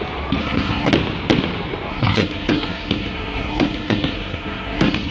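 Fireworks display: aerial shells bursting in a rapid, irregular string of sharp bangs, about fifteen in all, over a steady background hiss.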